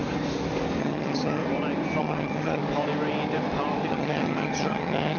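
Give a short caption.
Several banger racing cars' engines running and revving as they lap the oval, many engine notes overlapping and rising and falling with the throttle.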